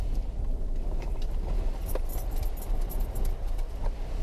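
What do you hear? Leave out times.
Off-road vehicle driving over rough sand and dirt track: a steady low rumble of engine and tyres, with scattered rattles and knocks from the bouncing vehicle.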